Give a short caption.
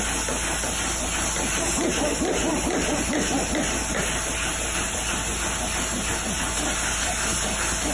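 Upholstery steam-cleaning (hot water extraction) hand tool hissing as it is drawn over a fabric lounge cushion.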